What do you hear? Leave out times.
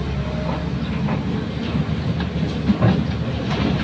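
JCB crawler excavator's diesel engine running steadily under load while it digs sand and swings to dump it into a dump truck.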